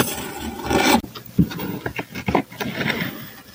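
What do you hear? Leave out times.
Kinetic sand being cut and broken apart by hand: faint, crumbly scraping and crunching, with a few sharper clicks.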